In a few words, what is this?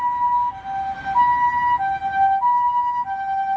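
ambulance siren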